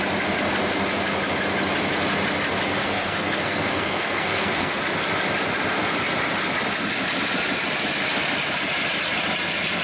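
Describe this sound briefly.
ALCo 251 diesel engine of an Indian Railways locomotive, running loud and steady under load as it hauls a passenger train, with heavy black exhaust.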